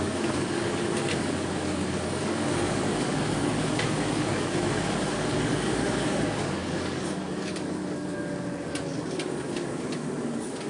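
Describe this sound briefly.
Scania OmniDekka double-decker bus heard from inside the passenger saloon.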